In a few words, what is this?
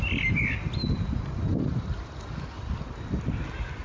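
bird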